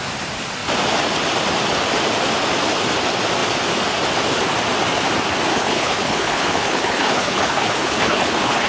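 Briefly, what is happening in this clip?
Clear mountain stream rushing over rocks in a steady, even wash of water noise.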